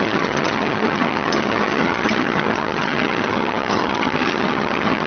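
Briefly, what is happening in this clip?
Mountain bike tyres rolling over a dirt-and-gravel trail.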